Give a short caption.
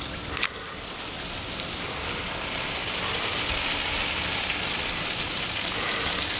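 Outdoor ambience.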